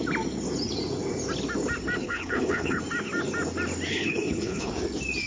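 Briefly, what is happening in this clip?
Wild birds calling and chirping.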